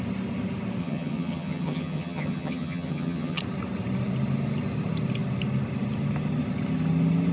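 Motor oil being poured from a bottle through a homemade funnel into the engine's oil filler, over a steady low hum that rises in pitch near the end, with a few faint clicks.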